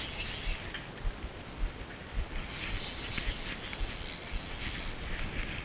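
Fishing reel being cranked to bring in line, a high whirring of the reel in two spells, a short one and then a longer one of about two and a half seconds.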